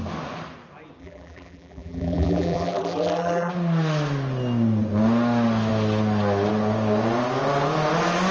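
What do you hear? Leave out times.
Suzuki Swift rally car's engine driven hard on a gravel stage, its pitch climbing through each gear and dropping on upshifts and when lifting and braking for corners.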